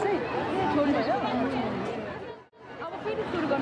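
Speech only: people talking in conversation, with crowd chatter behind. The sound drops out for a moment about two-thirds of the way through.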